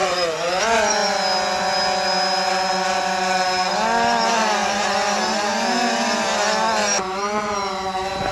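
Quadcopter drone hovering close by, its propellers whining in several pitches that wobble up and down together as the motors adjust. The sound cuts off abruptly near the end.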